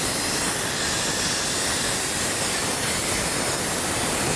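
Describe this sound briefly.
Steady hiss of compressed air blowing from the forward skipper ball of a Cobraview duct inspection camera as it is worked down a sheet-metal heating duct. The air comes from a compressor pumping around 200 psi.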